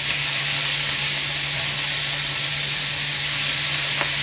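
Sliced pork and mushrooms sizzling in a hot nonstick frying pan while being stirred with a spatula: a steady hiss, with one light tap of the spatula about four seconds in.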